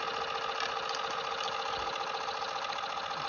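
Steady whir of a small motor running on a fishing boat, with one short click about half a second in.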